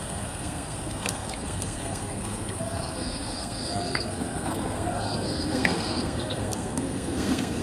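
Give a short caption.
Paddy-field ambience: insects trilling in short, rapid bursts again and again over a steady high whine.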